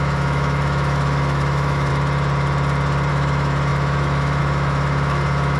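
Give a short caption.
Pettibone PM245 wheel loader's engine running steadily during a transmission pressure test, a constant unchanging hum.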